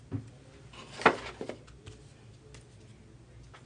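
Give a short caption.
Light handling noises on a tabletop: a few scattered taps, clicks and rustles.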